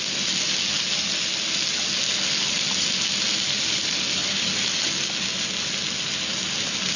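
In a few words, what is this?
sizzling steak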